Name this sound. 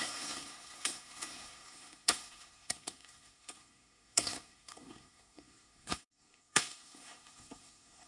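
tableware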